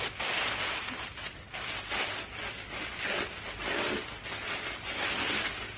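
Packaging being torn open and crumpled by hand, a rustling, crackling noise that comes in several uneven surges.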